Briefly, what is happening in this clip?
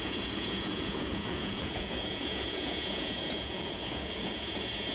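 Tank cars of a BNSF freight train rolling past close by: a steady rumble and rattle of the wheels on the rails, with a steady high-pitched ring held over it.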